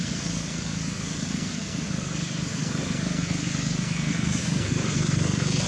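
An engine running steadily with a low hum, a little louder from about four and a half seconds in.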